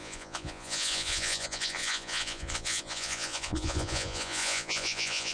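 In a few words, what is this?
card pack wrapper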